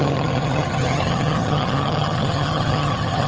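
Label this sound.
tractor engine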